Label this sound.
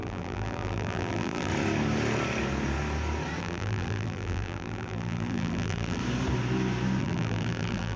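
vehicle engine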